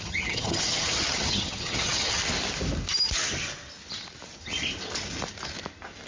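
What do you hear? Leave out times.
Birds' wings flapping in irregular bursts.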